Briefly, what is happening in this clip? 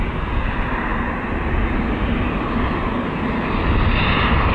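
Large airplane flying past.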